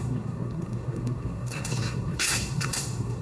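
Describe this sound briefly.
Boiled crawfish being eaten close to the microphone: irregular cracking and snapping of shells pulled apart, with wet squelches and chewing.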